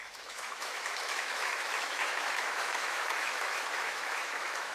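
Audience applauding. It starts suddenly, builds over the first second, holds steady and eases off near the end.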